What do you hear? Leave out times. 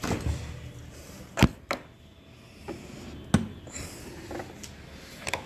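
Handling noises as a plastic food container is taken out of a refrigerator: a few scattered clicks and knocks.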